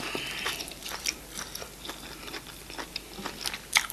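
Close-miked eating sounds: soft, irregular wet clicks of chewing and lip smacks from people eating eba with slimy okra soup by hand, with one louder click at about four seconds in.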